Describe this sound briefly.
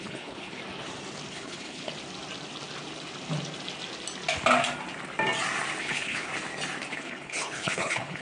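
A metal spatula stirring chicken curry in an iron kadai over a steady sizzle.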